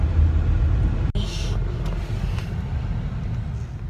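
Low, steady rumble of a car heard from inside the cabin, the road and engine noise of a car being driven. It drops out abruptly for an instant about a second in, then carries on with a brief hiss.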